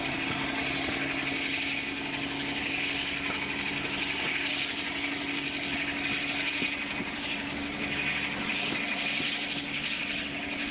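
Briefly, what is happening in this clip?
Class 52 'Western' diesel-hydraulic D1013's twin Maybach engines running steadily under power, a continuous engine drone heard from an open carriage window over wind rush and wheel noise.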